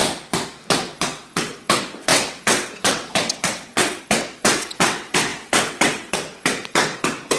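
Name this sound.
punching ball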